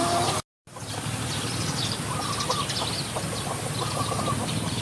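Outdoor field ambience: a steady background hiss with scattered short, high bird chirps, cutting out completely for a moment near the start.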